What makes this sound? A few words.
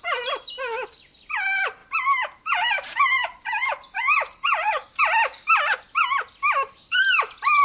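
puppy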